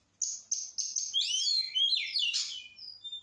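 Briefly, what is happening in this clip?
Oriental magpie-robin (kacer) singing loudly.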